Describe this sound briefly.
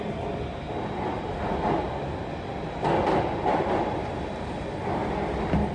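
Alstom Metropolis C830 metro train heard from inside the car, pulling away from a station: its motor whine climbs in pitch and the running noise grows louder as it picks up speed.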